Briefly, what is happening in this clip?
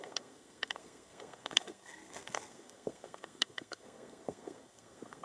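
Irregular clicks, taps and rustles of hands handling fishing gear close to the microphone.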